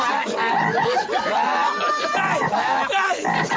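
A man imitating frogs with his voice: a continuous run of short, arching croaking calls, several a second.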